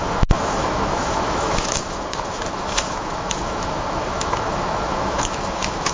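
Small handling noises: scattered short clicks and crackles over a steady hiss, with a brief cut-out about half a second in.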